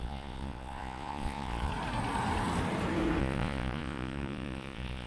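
Road vehicle noise: a motor vehicle passing on the street, growing louder to a peak a little past the middle and then easing off, over a steady low rumble.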